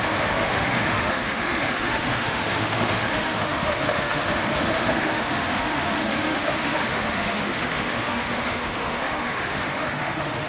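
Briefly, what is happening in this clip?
Toy trains running on their track loops: a steady whir of small electric motors mixed with the rattle of wheels over the track joints.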